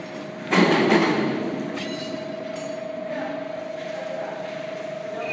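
CNC guillotine shear running: a loud burst of clatter about half a second in, then a steady, even hum from the machine.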